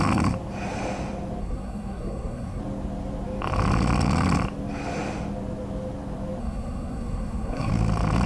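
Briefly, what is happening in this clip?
A woman snoring in her sleep.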